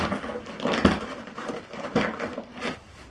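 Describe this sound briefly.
Nylon pump sack and inflatable sleeping pad rustling and crinkling as the sack is rolled and pressed to push air into the pad.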